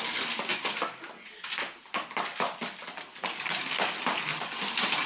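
Stage furniture being moved: footsteps and irregular knocks and clunks of chairs being shifted and set down on a wooden stage, over a low murmur of voices.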